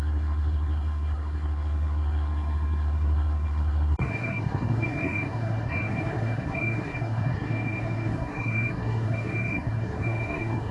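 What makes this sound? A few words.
travel lift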